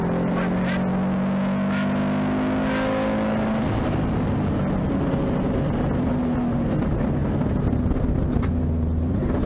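Rally car engine heard from inside the cabin at speed, under road and tyre noise. It holds a steady high note, changes about three and a half seconds in as the revs drop, then climbs again.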